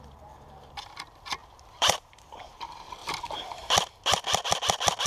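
Airsoft rifle firing a fast string of shots, about six to seven a second, starting a little over three and a half seconds in, after a few scattered sharp cracks earlier on.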